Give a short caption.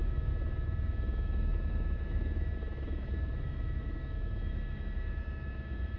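Helicopter noise heard inside the cabin as it lifts off and climbs away: a heavy, steady rotor rumble with several high steady whining tones over it.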